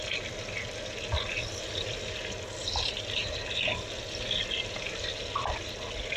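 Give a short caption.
Chopped garlic and onion frying in oil in a pan: a steady sizzle with many small crackles and pops of spitting oil.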